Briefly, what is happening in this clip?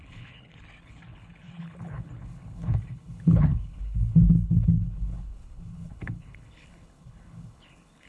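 Lake water slapping and sloshing against a kayak's hull and deck right by the deck-mounted microphone, with paddle blades splashing in the water, in irregular surges.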